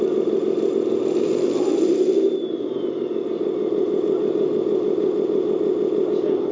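JDM-168 RC Jeep crawler's electric motor and four-speed gearbox whirring steadily as the wheels are driven in reverse in speed 1, its lowest gear, with a brief rise and fall in pitch about one and a half seconds in.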